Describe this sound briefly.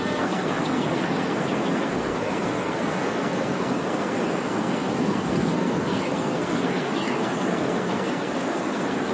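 Outdoor wildlife ambience: a faint steady high-pitched tone with scattered soft chirps.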